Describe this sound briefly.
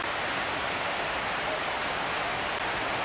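Steady loud rush of water from the 9/11 Memorial reflecting pool's man-made waterfall, a wide curtain of water pouring down the stone walls into the basin.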